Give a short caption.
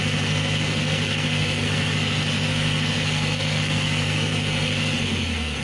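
Backhoe loader's diesel engine running steadily at raised revs.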